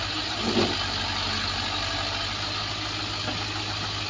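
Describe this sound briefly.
Small crawler excavator's diesel engine running steadily while it digs and loads a dump truck with mud.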